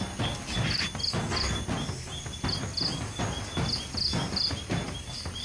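Night insects chirping: a steady, fast run of short chirps at one pitch, with short higher chirps in groups of two or three about every second. Low, irregular rumbling sits underneath.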